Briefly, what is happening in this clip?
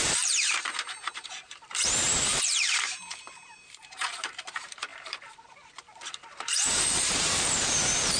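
Compound miter saw crosscutting pallet boards.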